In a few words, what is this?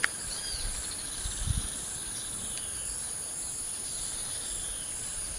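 insects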